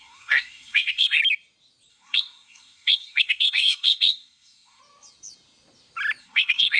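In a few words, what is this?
bulbul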